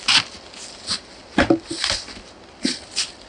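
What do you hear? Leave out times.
Irregular knocks and clatters of birch logs being handled and stacked on a woodpile, mixed with the crinkling and rustling of a plastic tarp being pulled over the pile.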